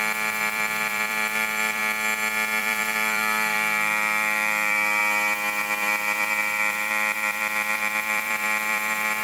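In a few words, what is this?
air compressor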